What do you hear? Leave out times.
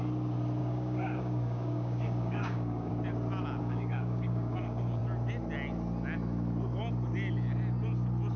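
Audi R8's V10 engine just after a cold start.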